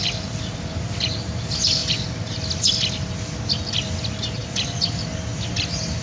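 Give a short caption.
Night insect chorus.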